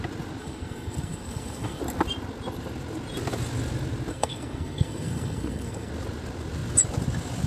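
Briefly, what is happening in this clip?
Screwdriver turning screws out of an air cooler's plastic back panel and the panel being handled, giving scattered small clicks and plastic knocks over a steady low background rumble.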